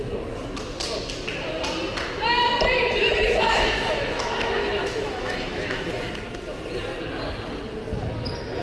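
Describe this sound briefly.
Murmur of players and spectators talking in a large gymnasium, with sharp knocks of a ball bouncing on the hardwood floor now and then.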